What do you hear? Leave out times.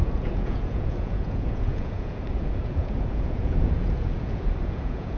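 Low, uneven rumble of the Great Lakes freighter Arthur M. Anderson passing close by, slowly fading, mixed with wind buffeting the microphone.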